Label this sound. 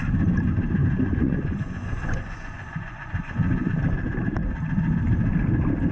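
underwater water noise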